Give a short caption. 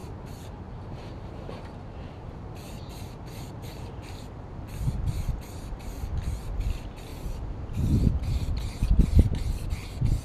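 An aerosol spray-paint can hissing in repeated bursts, stopping and starting, as paint is sprayed onto a mower deck.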